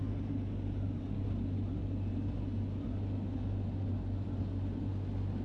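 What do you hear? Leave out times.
Pond paddlewheel aerators running: a steady motor hum over continuously churning, splashing water.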